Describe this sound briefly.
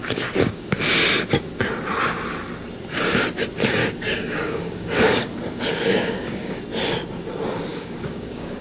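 Breathy, hissing vocal sounds in many short, irregular bursts.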